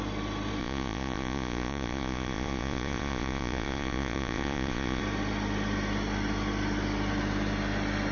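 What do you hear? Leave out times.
Compact diesel tractor engine (New Holland Boomer) running at a steady speed, growing louder as the tractor pulls a loaded hay wagon closer.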